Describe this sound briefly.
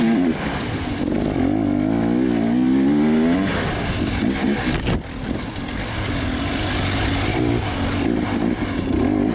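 Off-road racing motorcycle engine heard from the rider's helmet, revving up and down over and over as it is ridden through a woods race course, with a couple of sharp knocks.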